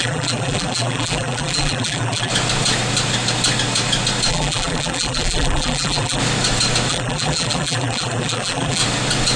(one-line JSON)
{"title": "Alleyway in Athens, GA USA - HVAC wit a beat", "date": "2018-08-17 08:38:00", "description": "This is a hip HVAC unit in an alleyway behind three businesses.", "latitude": "33.94", "longitude": "-83.39", "altitude": "235", "timezone": "GMT+1"}